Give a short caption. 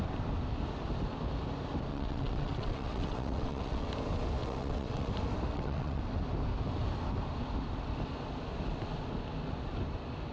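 Yamaha MT-07's parallel-twin engine running under a rider at road speed, mixed with steady wind rush over the camera microphone, as the bike slows from about 54 to 35.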